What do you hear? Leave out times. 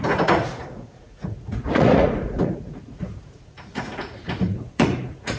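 Irregular knocks, clicks and scrapes of a rear window panel and its mounting hardware being shifted and fitted against a UTV's roll cage, with several louder thumps.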